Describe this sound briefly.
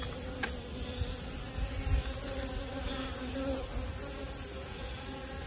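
Honeybee buzzing low and wavering as it forages among rose moss flowers, over a steady high-pitched insect chorus.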